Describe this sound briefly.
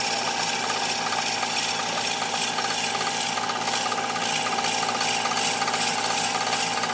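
Wood lathe running: a steady machine hum with a fast, even rattle.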